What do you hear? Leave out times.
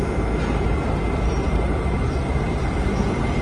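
New York City Subway train running over a steady rumble.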